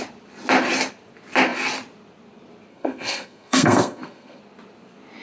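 Kitchen knife chopping a tomato on a cutting board: several separate knocks of the blade on the board, a second or so apart, the loudest a little past the middle.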